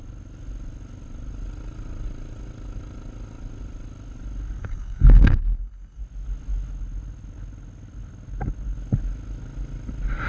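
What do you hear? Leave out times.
A sandboard being towed over dune sand.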